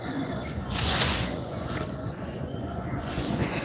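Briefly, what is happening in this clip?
Rustling and scattered clicks from a handheld phone being moved and turned close to its microphone, with two short rushes of noise.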